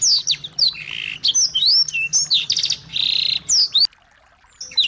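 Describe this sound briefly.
Small songbird singing quick runs of high, sharp, falling notes, in phrases broken by short pauses. This is a masteran recording, played to set off white-rumped shamas.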